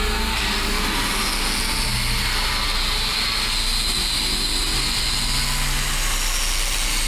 Brussels, Rue de Suisse, Grinders all around
The buildings here are nice but old, with the speculation a lot of them are now restored to be sold afterwards.
PCM-M10, SP-TFB-2, binaural.